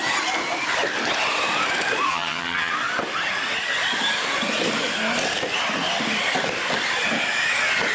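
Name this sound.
RC car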